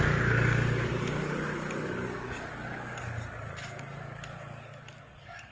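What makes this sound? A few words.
motorcycle, rooster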